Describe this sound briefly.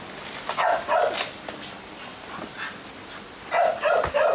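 Rottweiler puppies yapping and barking in several short bursts as they play.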